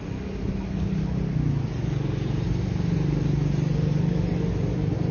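Street traffic: the low, steady hum of a motor vehicle's engine on the road, growing louder from about two seconds in as it nears.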